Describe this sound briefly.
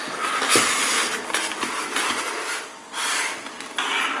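Handling noise from FPV goggles being moved against each other: scratchy rustling of the Quanum V2 Pro box goggle's cloth cover in three or four bursts, with a few light clicks and knocks.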